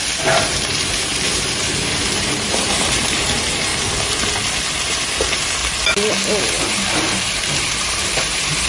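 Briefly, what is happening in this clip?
Beef, kimchi and onion sizzling on a hot cast-iron plate: a steady hiss, with occasional sharp clinks of metal tableware.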